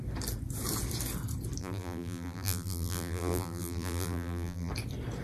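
A person chewing and biting breaded fish sticks, with faint, irregular crunches and clicks.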